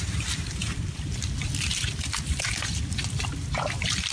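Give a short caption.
Leafy plants being pulled up and thrown and wet mud being worked by hand.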